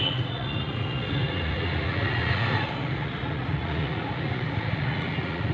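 Steady background traffic noise with a low hum and faint distant voices.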